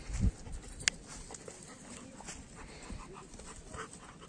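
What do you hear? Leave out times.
Long-haired German shepherds panting and running over dry grass, with scattered small rustles and ticks.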